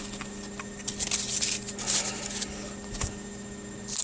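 Hockey trading cards being handled and slid through by hand: soft, brief rustles every second or so, with a louder flurry of card handling near the end, over a steady low hum.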